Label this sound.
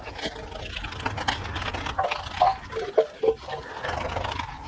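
hammer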